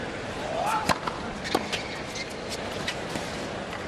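Tennis ball struck by rackets: a serve about a second in, its return just over half a second later, then fainter hits about a second apart, over the steady noise of a stadium crowd.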